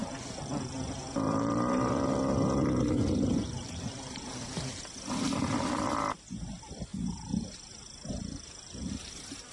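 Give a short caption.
Lions growling and snarling over a buffalo kill.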